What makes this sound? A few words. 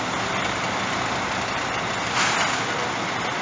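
truck engine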